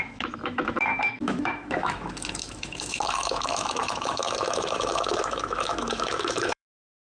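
Clinks and knocks of kitchenware being handled, then hot water pouring from an electric hot-water dispenser into an enamel mug over a tea bag, a steady filling sound that cuts off suddenly near the end.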